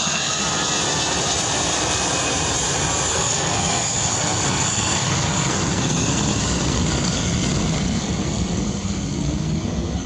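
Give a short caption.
Airbus A320-214's twin CFM56 turbofan engines at takeoff power as the jet rolls down the runway and passes close by.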